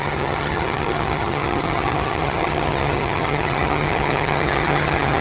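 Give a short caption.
Heavy diesel truck towing a train of circus trailers driving slowly past.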